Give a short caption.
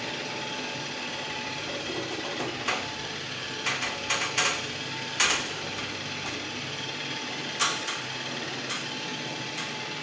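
Home-made stairlift's drive running steadily as the seat climbs its rail under a seated rider.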